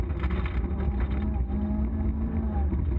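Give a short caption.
Rally Opel Manta GTE's four-cylinder engine heard from inside the cabin, driven hard, its note climbing and dropping back again and again through gear changes, over a heavy low rumble.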